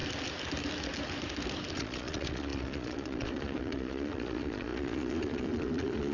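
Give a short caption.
G-scale model freight train rolling past close by: a long string of plastic hopper cars runs on the track with a steady rolling hum and frequent irregular clicks from the wheels on the rails.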